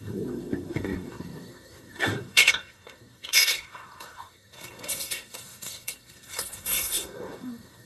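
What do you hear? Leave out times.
Metal spoon clinking and scraping against a ceramic plate while a stuffed pepper is served and handled.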